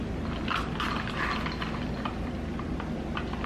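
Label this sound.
drinking straw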